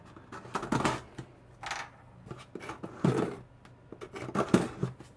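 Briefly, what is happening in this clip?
Utility knife slicing through packing tape along the seams of a cardboard box, in a series of irregular scraping strokes.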